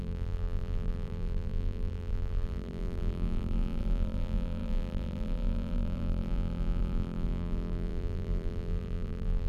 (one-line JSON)
{"title": "Seraing, Belgique - Wind playing", "date": "2017-03-18 16:40:00", "description": "In an abandoned coke plant, the wind is playing with a metal plate, which vibrates at every gust. This noise is only made by the wind.", "latitude": "50.61", "longitude": "5.53", "altitude": "65", "timezone": "Europe/Brussels"}